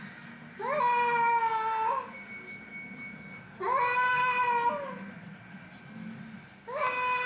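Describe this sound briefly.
Two domestic cats yowling at each other in an aggressive standoff.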